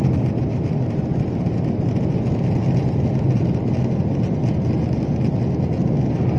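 Jet airliner cabin noise in flight: a steady, deep rush of engine and airflow noise heard at a window seat. It is broken by a brief silent gap right near the start.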